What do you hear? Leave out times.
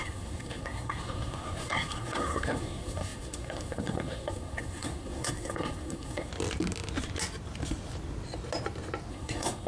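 Irregular metal clicks, clinks and knocks of engine parts being handled and fitted by hand, such as an air filter and a sheet-metal cylinder shroud going onto a small two-stroke engine.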